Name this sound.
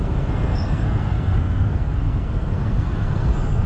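road traffic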